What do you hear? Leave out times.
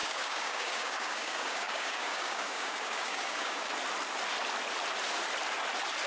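Water lapping and splashing in a steady wash.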